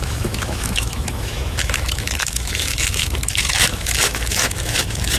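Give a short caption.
Close-up chewing and crunching of food, with many quick, irregular crunches over a steady low rumble.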